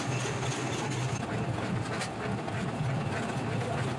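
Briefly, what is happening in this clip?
Motor of a sheet-iron pan-forming machine running with a steady low hum.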